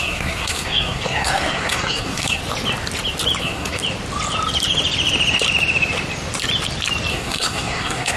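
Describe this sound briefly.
Chickens clucking in the background, with runs of high, rapid chirps and a few short rising calls, and scattered faint clicks throughout.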